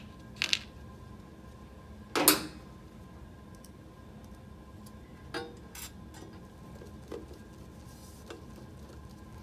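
Small metal clinks and ticks of screws and a screwdriver against a stainless-steel print-head housing while its side cover is screwed back on, with a louder metallic clatter about two and a half seconds in. Lighter ticks follow as a Phillips screwdriver turns screws into the cover.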